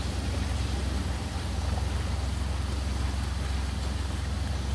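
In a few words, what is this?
thunder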